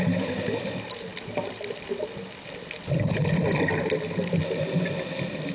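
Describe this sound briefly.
Scuba diver's exhaled breath bubbling out of the regulator, heard underwater.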